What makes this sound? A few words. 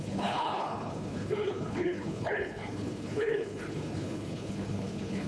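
voice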